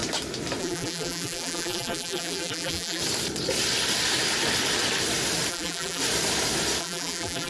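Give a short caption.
Tomatoes, garlic sprouts and egg frying in hot oil in a wok.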